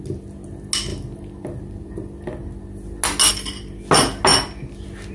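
A metal spoon clinking and scraping against a glass bowl as cubed mango is spooned out, with a sharp clink about half a second in and a cluster of louder clinks and knocks of dishes past the middle.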